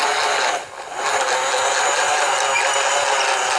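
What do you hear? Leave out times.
Electric drive motors and gearing of an RC Dickie Snow King snow-groomer model whining as it drives on its tracks. The motors stop and start several times, and the pitch rises and falls as the speed changes.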